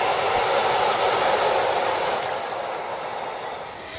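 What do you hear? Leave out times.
Freight wagons rolling past on the rails, a steady rumble of wheels on track.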